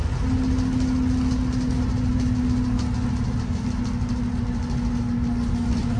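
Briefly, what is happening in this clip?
2016 Blue Bird Vision school bus running down the road, heard from inside the passenger cabin: a steady engine and road rumble.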